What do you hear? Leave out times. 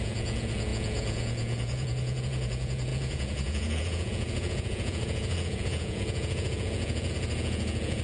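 1st Gen Cummins diesel with a P-pump running at low engine speed, heard from inside the truck's cab.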